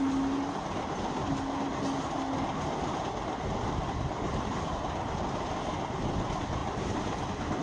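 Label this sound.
train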